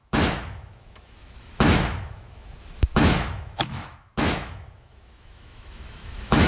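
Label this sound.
pistol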